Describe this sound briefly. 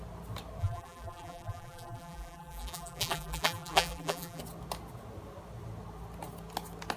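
Tarot cards being handled and shuffled by hand: irregular sharp clicks and snaps of card edges that come in clusters with short lulls, over a low steady hum.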